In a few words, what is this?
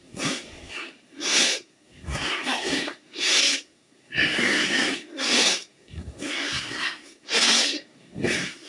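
breathing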